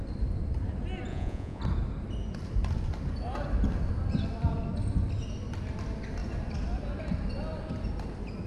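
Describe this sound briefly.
Badminton play in a large wooden-floored sports hall: sharp racket hits on shuttlecocks, short squeaks of court shoes on the floor, and distant players' voices, all echoing in the hall.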